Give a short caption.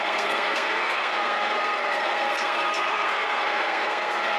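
Metal shaper running and cutting a slot in a steel conveyor roller: a steady whine from its gear drive.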